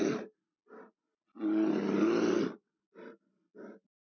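Brown bear roaring: two loud, drawn-out roars of about a second each, with three short, much quieter calls between and after them.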